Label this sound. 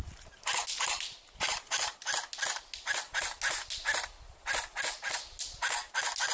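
airsoft gun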